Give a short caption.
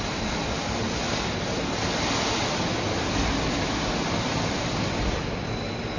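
Label finishing machine running, its rollers and units carrying the label web through.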